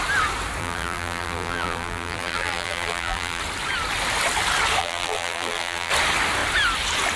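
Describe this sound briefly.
Ocean surf washing onto a beach.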